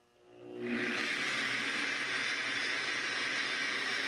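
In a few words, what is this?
rotary polisher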